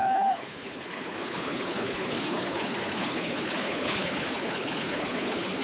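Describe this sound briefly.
Ocean surf: big waves washing in and breaking in a steady, loud wash of noise.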